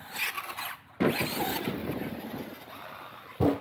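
Brushless RC monster truck driving on snow, its electric motor whining. The sound cuts off abruptly about a second in and comes back suddenly loud, then fades. A sharp knock near the end.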